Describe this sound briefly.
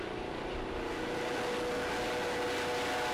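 Helicopter running steadily, a constant turbine whine over engine and rotor noise.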